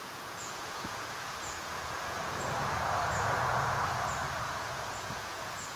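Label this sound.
garden ambience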